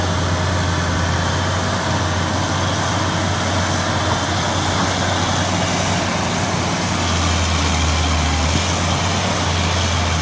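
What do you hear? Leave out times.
John Deere 670CH motor grader's diesel engine running steadily as it grades dirt.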